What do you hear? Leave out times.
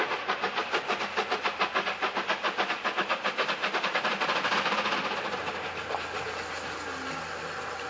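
Steam locomotive pulling away with a train.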